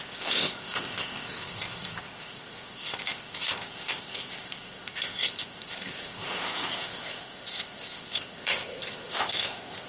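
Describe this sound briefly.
Metal brake parts of a Bajaj three-wheeler's rear drum brake being handled and fitted: irregular clicks and clinks of the shoes, lever and springs against the backing plate, with a few sharper clacks.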